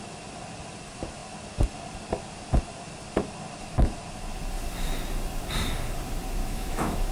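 Footsteps going down a staircase, six soft steps about half a second apart, the last one about four seconds in the loudest. Then a low steady hum and a couple of soft breaths.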